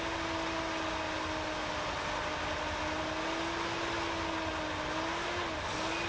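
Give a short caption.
Carbureted engine of a 1979 Ford one-ton truck running while automatic transmission fluid is poured down its carburetor to free up stuck piston rings.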